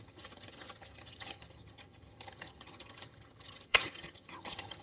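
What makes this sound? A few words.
packaging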